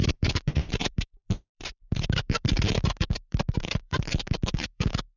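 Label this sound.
firework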